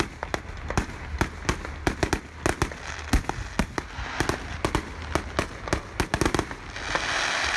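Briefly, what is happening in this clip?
Fireworks display.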